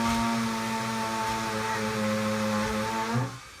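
A motor running with a steady hum. Its pitch rises briefly and then it cuts off near the end.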